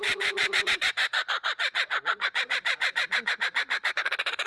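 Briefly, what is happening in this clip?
Laughing kookaburra giving its loud, rapid cackling laugh call, a fast run of harsh notes that goes on throughout.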